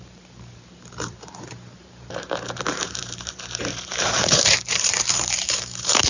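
Blue painter's tape being peeled off a painted leather sneaker: a crackling, tearing sound, faint and sparse at first, growing denser and louder from about two and a half seconds in.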